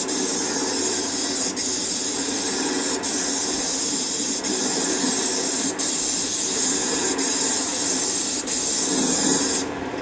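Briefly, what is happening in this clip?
Paint spray gun hissing steadily as it sprays paint onto roof tiles, over a steady low hum.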